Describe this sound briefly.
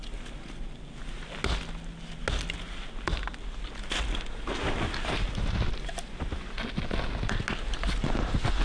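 Hatchet chopping a dead branch into firewood lengths.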